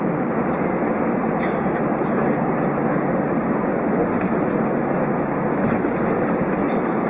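Steady cabin noise inside an Airbus A320 moving along the ground: an even engine and airflow rumble with no rise or change.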